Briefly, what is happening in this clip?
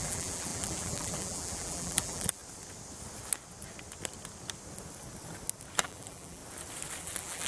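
Small tinder fire of birch bark and fine dry twigs burning, with scattered sharp crackles and pops.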